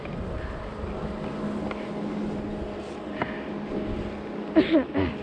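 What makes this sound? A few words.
wind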